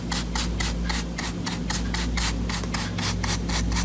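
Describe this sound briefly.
Round bristle wax brush scrubbing white liming wax onto a painted wooden board.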